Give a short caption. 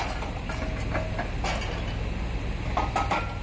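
Kobelco SK140 excavator's diesel engine running steadily.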